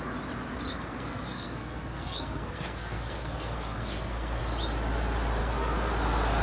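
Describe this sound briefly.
Roadside traffic noise.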